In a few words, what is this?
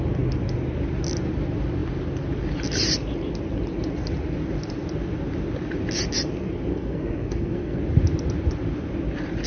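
fishing reel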